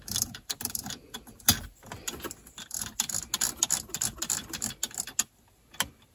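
Rapid, irregular plastic clicking from the ESR HaloLock car vent mount as its hook is wound back in by hand to clamp onto the air vent. The clicking stops about five seconds in, with one more click shortly after.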